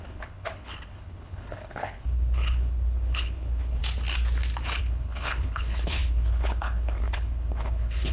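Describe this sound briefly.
Hand carving of cypress wood with a carving knife and gouge: a run of short slicing and scraping cuts.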